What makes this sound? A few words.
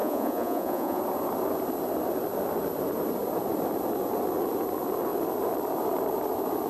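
aircraft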